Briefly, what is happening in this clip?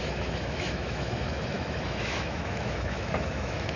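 Twigs and sticks burning in a small folding wood stove, giving a few sharp crackles, over a steady low rumble of wind on the microphone.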